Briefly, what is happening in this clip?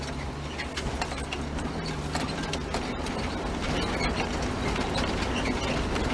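Jeep driving slowly along a rough dirt trail, heard from inside the cab: a steady low engine hum with constant small rattles and knocks from the bumpy ground.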